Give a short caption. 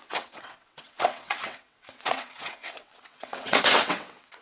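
Laminated number cards on a counting board being handled by hand.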